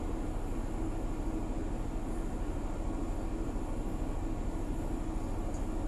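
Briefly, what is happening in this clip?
Keihan route bus running along, heard from inside the cabin: a steady hum of engine and road noise.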